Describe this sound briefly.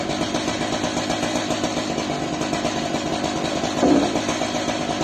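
Chainsaw of an Alaskan sawmill idling steadily, not cutting.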